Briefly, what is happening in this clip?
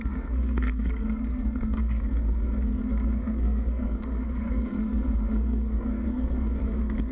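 Continuous riding noise from a camera moving along a dirt forest trail: heavy wind buffeting on the microphone over a steady low hum, with an occasional faint knock from the rough ground.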